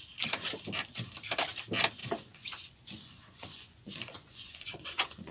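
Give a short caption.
Rattling, tapping and rustling of a fishing handline being hauled in by hand over the side of a small boat.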